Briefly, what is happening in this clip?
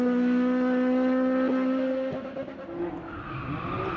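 Hill-climb race cars run flat out one after another: a Mk1 VW Golf racer, a BMW E30 and a Honda Civic TCR. The engines sit high in the rev range and step through gear changes.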